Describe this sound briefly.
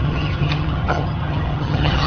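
Steady low rumble of a fishing boat's engine.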